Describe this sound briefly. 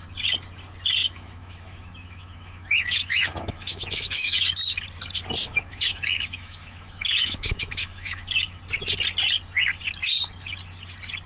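Cockatiel and budgie chicks and their parents calling inside the nest box.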